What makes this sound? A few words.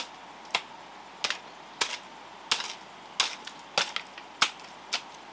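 hoe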